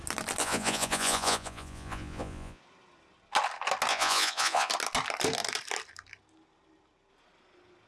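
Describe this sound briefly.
A car tyre rolling over and crushing a series of objects, starting with walnut shells cracking and later plastic spring toys. It comes as about five separate bursts of crunching, cracking and breaking, with silent gaps between.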